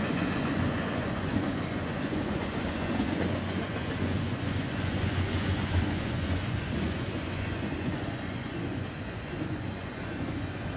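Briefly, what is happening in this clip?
Double-stack intermodal freight train's container well cars rolling past: a steady, continuous rumble and clatter of steel wheels on the rails.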